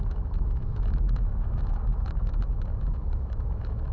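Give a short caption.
A car driving on city streets, heard from inside the cabin through a dashcam's built-in microphone: a steady low engine and road rumble, with scattered small clicks and rattles.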